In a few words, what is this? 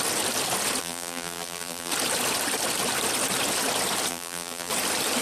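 stream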